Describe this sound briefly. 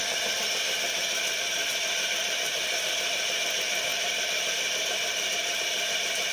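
Briquette extruder running steadily under load, its 5 hp electric motor driving the press as a briquette is pushed out of the nozzle. The noise is loud and constant, a mechanical hum with several held whining tones.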